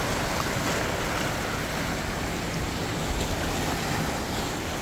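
Calm sea washing gently against shoreline rocks, a steady hiss of water, with wind buffeting the microphone in a low rumble.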